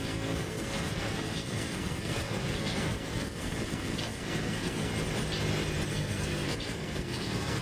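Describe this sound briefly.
Ducati motorcycle's twin-cylinder engine running steadily at freeway speed under a rush of wind.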